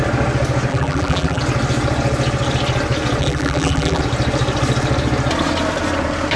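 An engine idling with a steady low throb that stops about five and a half seconds in, followed by a sharp click near the end.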